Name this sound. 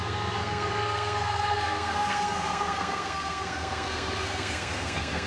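freight train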